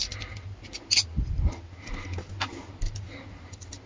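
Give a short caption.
Small steel hardware (a bolt, nuts, washers and a flat metal bracket) clinking and clicking faintly as it is handled and fitted together.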